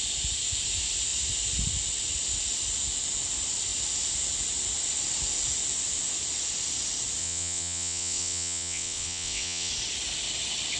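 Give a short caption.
Steady, dense high-pitched buzzing of an insect chorus, with a regular pulsing higher still.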